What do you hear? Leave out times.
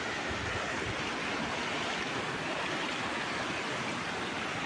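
Muddy floodwater rushing across a footpath between flooded fields: a steady, unbroken rush of water.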